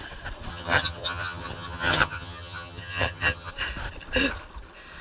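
Low rumbling wind or handling noise on the microphone of a camera held in a kayak, broken by a few sharp knocks, the loudest about two seconds in, with faint voices of people close by.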